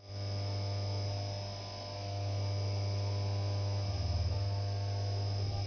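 CNC vertical mill roughing out an aluminium part under flood coolant: a steady, loud machine hum with cutting noise. The sound drops out for a moment right at the start.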